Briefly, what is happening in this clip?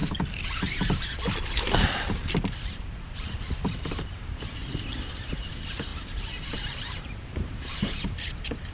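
Handling noises aboard a fishing kayak: scattered knocks and rustles against the hull and gear.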